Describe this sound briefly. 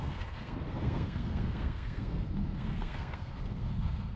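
Wind rushing over the microphone of a skier's body-worn camera during a downhill run, a steady low rumble with a fainter hiss above it.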